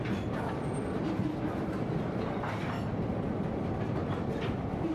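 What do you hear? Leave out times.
An EMD GP9 diesel locomotive running as it moves a cut of freight cars.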